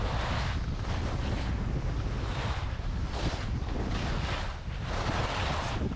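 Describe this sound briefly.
Wind buffeting the microphone of a skier's camera during a descent, a steady low rumble, with the scrape of skis on firm packed snow swelling again and again as the skier turns.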